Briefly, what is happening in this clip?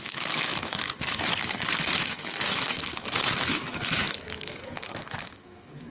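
Packaging crinkling as it is handled and opened by hand, in two long spells of crackling with a short lull between them.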